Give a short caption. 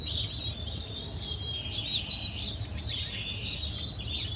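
A flock of small songbirds chirping and twittering nonstop, many calls overlapping, over a faint steady low rumble.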